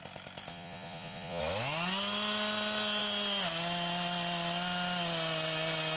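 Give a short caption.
Two-stroke chainsaw felling a beech.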